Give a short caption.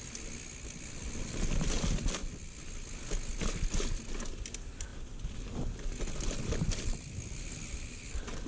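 Mountain bike ridden over a rough trail of roots and rocks: the tyres crunch on dirt and the bike rattles, with many sharp knocks as it hits bumps.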